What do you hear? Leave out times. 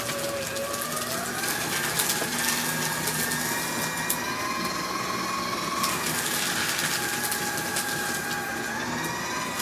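Small electric paper shredder running as paper is fed through, its motor whine wavering up and down in pitch.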